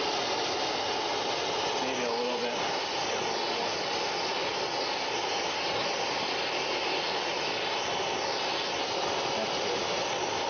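Oxy-fuel torch flame hissing steadily as it heats a steering arm on a drop-axle spindle so the arm can be bent.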